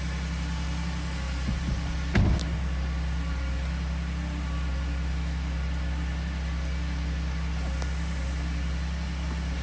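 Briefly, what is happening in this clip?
Audi Q5 engine idling steadily, heard from inside the cabin as a low, even hum.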